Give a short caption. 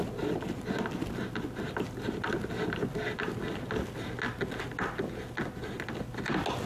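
Cordless drill drilling a hole in a carbon-fibre side skirt for a number 10 screw: a short burst.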